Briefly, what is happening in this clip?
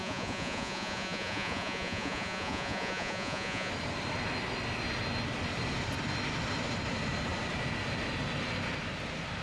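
Jet airliner engines: a steady whine with several high tones while an airliner comes in and lands.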